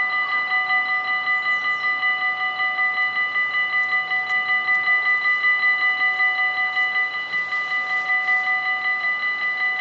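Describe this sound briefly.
Level-crossing warning bells ringing in a rapid, steady peal while the half-barriers are down.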